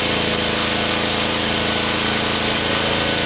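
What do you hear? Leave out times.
Diesel generator engine running steadily at constant speed, brought back to life after its fuel injection pump was refitted, timed and bled.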